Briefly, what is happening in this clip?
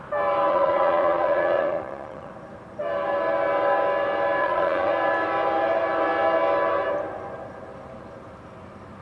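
Nathan K5H five-chime air horn on an approaching freight locomotive, sounding a chord in two long blasts, one short and one long: the standard grade-crossing signal.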